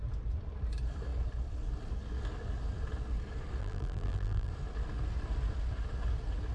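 City street traffic heard while riding a bicycle: cars going by over a steady low rumble.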